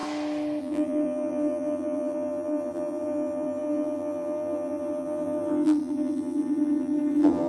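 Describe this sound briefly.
Four-roll hydraulic plate bending machine running a programmed rolling cycle: its drive and hydraulic pump give a steady, even-pitched hum, with a few short knocks as the rolls and plate move.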